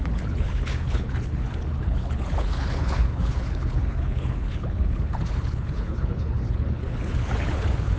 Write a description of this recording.
evening sea and traffic aurality, project "silent spaces"